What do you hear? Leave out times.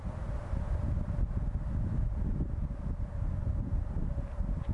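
Wind buffeting the microphone: a loud, uneven low rumble throughout, with a faint steady hum underneath.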